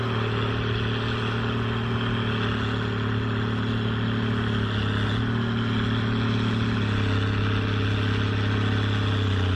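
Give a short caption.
Case 2294 tractor's diesel engine working steadily under load while pulling a Hesston 4900 large square baler through straw.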